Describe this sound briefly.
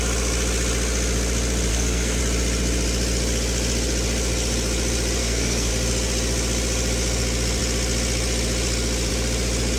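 Jeep Grand Cherokee engine idling steadily.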